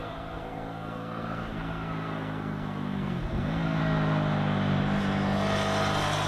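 Suzuki V-Strom 650 XT's 645 cc V-twin engine as the motorcycle rides up toward and past the listener, growing louder to a peak a couple of seconds before the end. The engine note dips briefly in pitch about three and a half seconds in.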